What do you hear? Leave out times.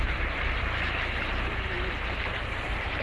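Steady rushing of the Vistula's fast current in flood.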